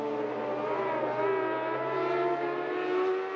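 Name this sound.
racing sidecar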